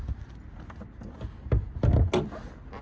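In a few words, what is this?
car hood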